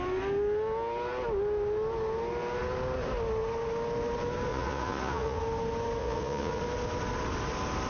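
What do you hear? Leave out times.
Kawasaki ZX-6R's inline-four engine screaming at high revs under racing, climbing through the gears with several quick upshifts.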